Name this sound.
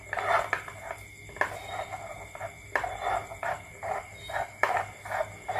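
paddle wheel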